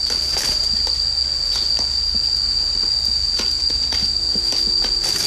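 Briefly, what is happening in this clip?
A steady, high-pitched insect drone runs throughout, with scattered short clicks and rustles from the wire bird cage and cardboard boxes being handled.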